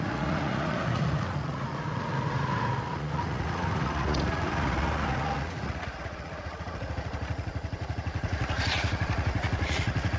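Small motorcycle riding up and then idling with a fast, even putter that sets in about seven seconds in and grows louder. A few short clicks or rattles come around nine seconds in.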